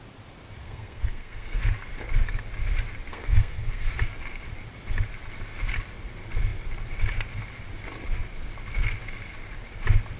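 Salsa Mukluk 2 fat bike jolting down a stepped gravel path: irregular heavy thumps and rattles, roughly one or two a second, as the fat tyres drop off each step and the bike shakes, starting about a second in. A thin steady high tone runs underneath.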